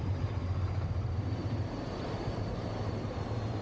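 Diesel engine of a heavy hook-lift truck running as it drives by at close range: a steady low rumble over street noise that eases a little about halfway through as the truck pulls away.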